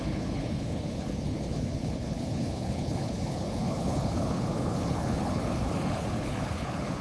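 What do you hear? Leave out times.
Big waves breaking on a sandy beach in a rough sea.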